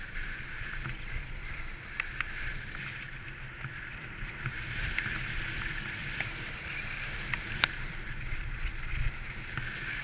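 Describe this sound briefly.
Wind rushing over the microphone of a camera on a bicycle rolling downhill, with a low rumble from the tyres on rough ground and a few sharp rattles and clicks from the bike over bumps.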